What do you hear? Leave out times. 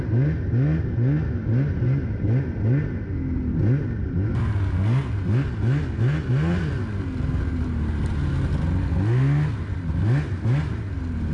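Polaris snowmobile engine revving up and down over and over as the sled is ridden through deep powder.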